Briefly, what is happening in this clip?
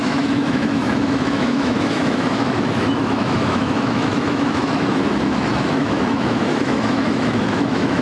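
Double-stack intermodal freight train's well cars loaded with containers rolling past: a steady, loud rumble of steel wheels on rail with a constant low hum underneath.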